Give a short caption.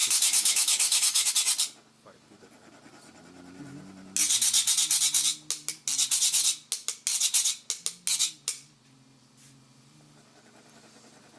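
Monks' ridged metal sand cones (chak-pur) grated with a metal scraper so the coloured sand trickles out.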